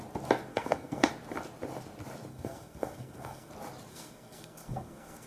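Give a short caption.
Hands gripping and turning a sisal-rope-wrapped cat scratching post to screw it onto its plush-covered lower post: a steady run of irregular scratchy rustles and small clicks, with a few louder knocks along the way.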